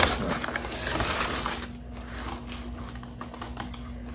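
Brown paper takeout bag and food packaging rustling and crinkling as food is taken out, with light clicky taps. It is loudest in the first half-second, then softer scattered crinkles.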